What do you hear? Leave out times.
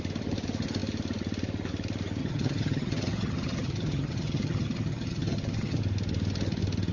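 Motorcycle engine running steadily while the bike is ridden.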